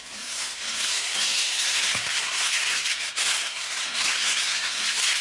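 A sheet of aluminum foil crinkling and rustling as it is handled and spread over a roasting pan, the rustle building over the first second and going on steadily.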